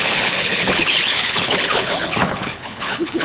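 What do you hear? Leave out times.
Radio-controlled monster trucks racing on dirt, their motors whining and rising and falling in pitch as they speed up and slow down.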